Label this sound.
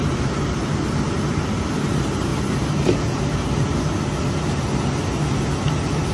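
truck engine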